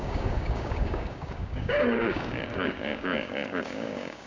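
Hippopotamus giving a series of deep, repeated grunting calls, after a couple of seconds of low rumbling.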